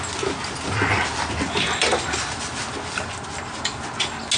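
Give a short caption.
Several puppies whimpering and panting as they scramble over a person's lap, with scuffling and scratching throughout.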